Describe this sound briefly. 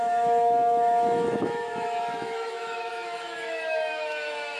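ACA P-15 outdoor warning siren sounding the Attack signal while rotating.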